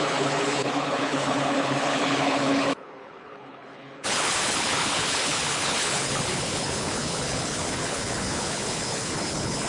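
E-2 Hawkeye's Allison T56 turboprop engines running with a steady, evenly pitched propeller drone. About three seconds in it drops away briefly, then gives way to a loud, steady rushing noise as an E-2 is catapult-launched off a carrier deck, cutting off abruptly near the end.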